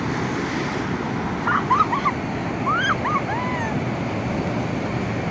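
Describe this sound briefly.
Surf washing in on a shallow sandy beach, a steady rush of breaking waves and foam.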